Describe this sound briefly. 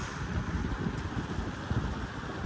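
Wind rushing over a phone microphone held out of a moving car's window, with a steady hiss of tyres and spray on a wet road.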